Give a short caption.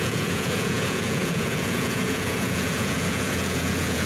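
Kubota DC-105X rice combine harvesters cutting and threshing, their 3.8-litre Kubota V3800 diesel engines running with a steady, unbroken drone.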